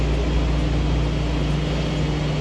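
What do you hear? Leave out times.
Green Mover APEX low-floor articulated tram running slowly past on the station tracks, a steady low hum and rumble with a couple of brief high whines.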